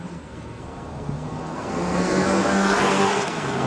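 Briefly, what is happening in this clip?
Audi A1 hatchback's engine accelerating through a slalom of plastic barriers.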